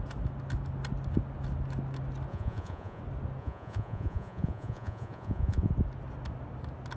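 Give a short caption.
Dull knocks and bumps from hands working at a car door mirror's mount as its bolts are taken off by hand.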